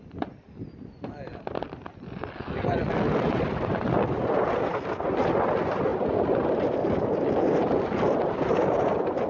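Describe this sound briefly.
Fireworks display: bursting shells give scattered bangs.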